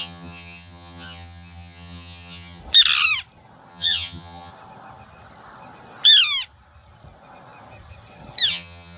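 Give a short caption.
Birds calling: short, loud calls that slide down in pitch.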